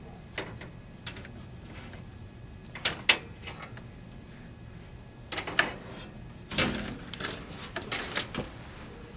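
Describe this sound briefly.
Scattered clicks, knocks and light rattles of cables, connectors and the metal computer case being handled.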